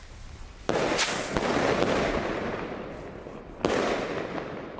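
ABA Blitz & Donner mini salute rockets with the silver feather effect bursting overhead. A sharp bang about a second in is followed by a few lighter cracks, and a second bang comes near four seconds in; each bang trails off in a rumbling echo.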